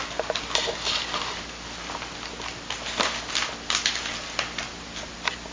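Crumpled Christmas wrapping paper rustled and crinkled by hand, in irregular short crackles that are busiest about three to four seconds in.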